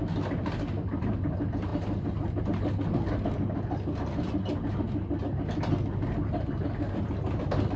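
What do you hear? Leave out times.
Windmill's wooden gearing running: the spur wheel's cogs mesh with a wooden lantern pinion that drives a 10 kW generator, giving a loud, steady mechanical hum.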